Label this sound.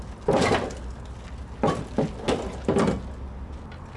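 pry bar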